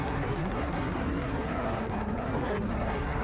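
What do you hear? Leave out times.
Honda CBR125's single-cylinder four-stroke engine accelerating through the gears.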